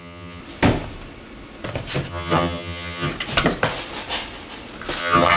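Cardboard box knocked and scratched by cats at play: a sharp knock about a second in, then a run of scratching and rustling, with the loudest knock and scrape about five and a half seconds in.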